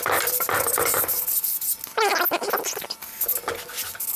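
400-grit sandpaper wetted with WD-40 rubbing back and forth on a cast crankshaft journal in quick scratchy strokes, about two or three a second, with a brief squeak about two seconds in.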